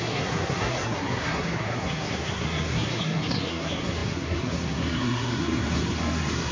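Outdoor background: a steady low rumble, with a few short, high bird chirps between about a half and three and a half seconds in.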